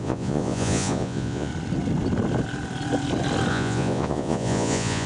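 Motorcycle engine running steadily under the rider while cruising, with wind and road noise on the microphone.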